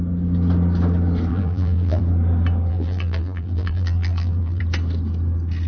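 Wrench and bolts clicking and clinking as the exhaust header bolts come off the cylinder head, in a cluster of sharp metallic clicks through the middle, over a steady low hum.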